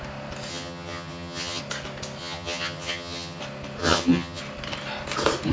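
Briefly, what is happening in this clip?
Eating sounds at a table: a spoon and chopsticks clicking against a bowl and plates, with chewing and slurping of rice noodles, over a faint steady hum.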